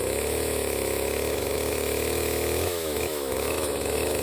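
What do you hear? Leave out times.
Stihl 070 two-stroke chainsaw ripping lengthwise through a large pine log under heavy load, its engine pitch continually rising and falling as the chain cuts.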